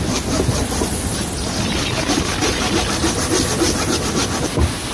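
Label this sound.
hand saw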